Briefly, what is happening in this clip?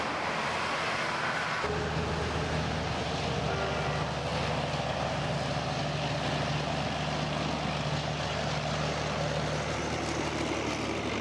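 Convoy of Ural six-wheeled military trucks driving past one after another, engines running steadily over the hiss of tyres on a wet road.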